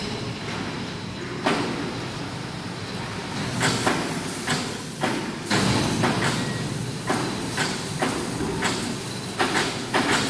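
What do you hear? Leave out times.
An overhead crane and workshop machinery keep up a steady rumble while a long steel column hangs on a sling from the crane hook. Many sharp metallic knocks and clanks come at irregular intervals throughout.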